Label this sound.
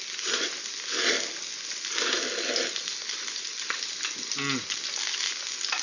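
frying meat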